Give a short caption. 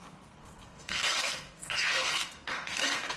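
Black Labrador playing with a hockey stick on a concrete garage floor: scattered clicks and scrapes from its claws and the stick blade on the concrete.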